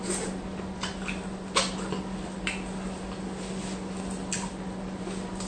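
Eating by hand: sharp wet clicks and smacks of mouth and fingers while chewing semolina swallow with sticky ogbono soup, a handful of separate clicks spread over the seconds, over a steady low hum.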